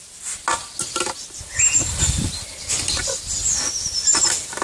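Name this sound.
cordless drill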